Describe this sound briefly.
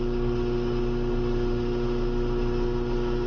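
Electric pottery wheel spinning, its motor giving a steady hum.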